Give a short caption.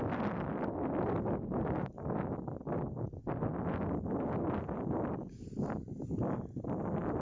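Wind buffeting the microphone: a loud, uneven rumble that drops off briefly a few times.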